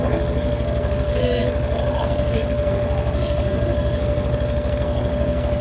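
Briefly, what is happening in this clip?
Electric domestic sewing machine running continuously at steady speed, needle stitching through fabric, with a steady motor whine.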